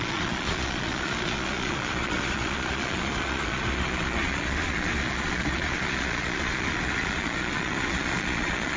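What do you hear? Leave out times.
Kärcher pressure washer jetting water onto concrete walls and floor: a steady rushing hiss of the spray with the machine running underneath.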